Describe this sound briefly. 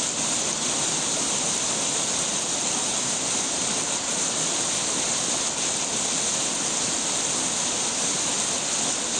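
A small river waterfall pouring into a rock pool, with shallow water running over stones close by: a steady, even, hissing rush of water that does not change.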